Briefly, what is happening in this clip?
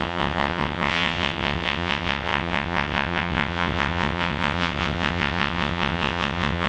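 Baldwin-built 2-6-2 steam locomotive No. 12 working steam toward the listener, its exhaust beating in a quick, even rhythm that grows steadily louder as it approaches.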